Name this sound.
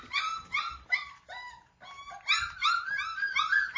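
puppy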